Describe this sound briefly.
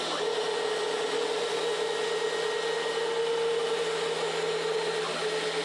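CNC router milling a 3D model: the spindle runs steadily under load while the axis drive motors whine in changing tones as the cutter moves.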